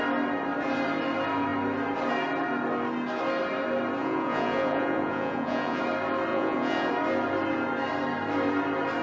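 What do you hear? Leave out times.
Swinging church bells pealing.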